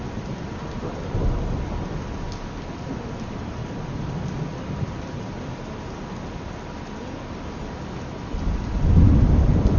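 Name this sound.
rain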